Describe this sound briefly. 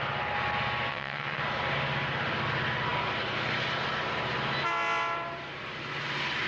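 Southern Pacific diesel freight locomotives climbing the grade.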